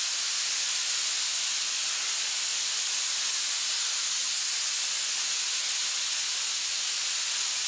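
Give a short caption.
Touch-up spray gun on a compressed-air hose hissing steadily as it dusts a dry coat of epoxy primer, its air turned up so there is more air than paint.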